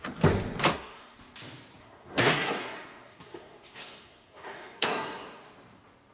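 Clicks of a Toyota Tacoma's hood release lever being pulled, then several clunks as the hood is unlatched, lifted and propped open. The loudest hit comes about two and a half seconds in, with another pair near the end, each fading out over about a second.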